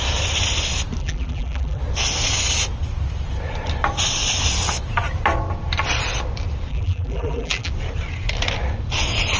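Aerosol can of CRC brake de-squeak treatment hissing in five short bursts as it is sprayed onto a bicycle disc brake rotor, coating the rotor against brake squeal. A few sharp clicks fall between the bursts.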